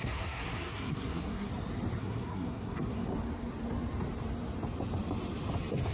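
Train running along the track: a steady rumble with irregular wheel clacks and knocks from the rails.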